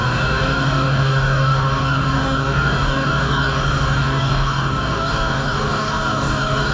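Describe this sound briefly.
Gas string trimmer engine running at high speed as its spinning line edges grass, a steady engine note.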